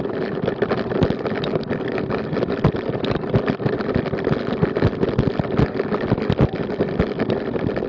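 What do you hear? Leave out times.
Road bicycle riding up a cobblestone climb: a constant jarring rattle and knocking of tyres and bike over the stones, with wind on the microphone and a steady hum underneath.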